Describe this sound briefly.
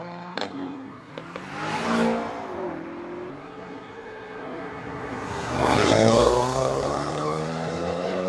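Several sports cars accelerate away one after another, each engine revving up and dropping back at the gear changes. Sharp exhaust pops and crackles come in between the pulls.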